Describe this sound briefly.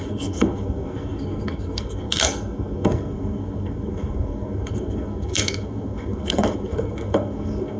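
Plastic Lego bricks being handled and pressed together: irregular sharp clicks and snaps with light rubbing and scraping of plastic between them, a few snaps standing out louder.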